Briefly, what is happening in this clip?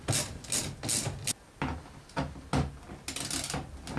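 Hand ratchet wrench clicking in a steady run of quick back-and-forth strokes, with a couple of short breaks, as bolts holding the car's bumper cover are loosened.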